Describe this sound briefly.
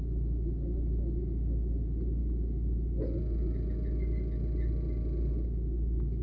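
Steady low rumble of a running engine, most likely the fire truck's engine driving its water pump.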